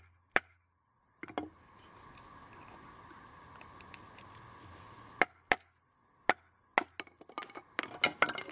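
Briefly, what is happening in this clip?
Small stainless hatchet head of a Sheffield 12-in-1 hatchet multi-tool chopping into wood on a stump. The sharp blows come in irregular groups.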